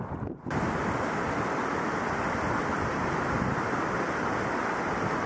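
Snowmelt waterfalls cascading down a rock cliff: a steady rushing of falling water, which about half a second in turns louder and brighter and then holds even.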